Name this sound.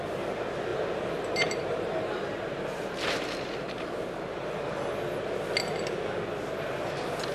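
cocktail shaker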